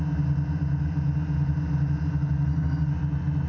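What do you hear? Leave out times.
QAV500 quadcopter's brushless motors and propellers humming steadily as it hovers, heard up close from the GoPro mounted on its frame.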